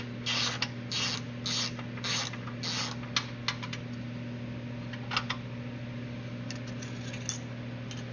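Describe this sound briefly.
Small hand ratchet clicking in runs of evenly spaced clicks as screws are backed out of the instrument cluster's metal housing, with two long runs and a few scattered clicks later. A steady low electrical hum underneath.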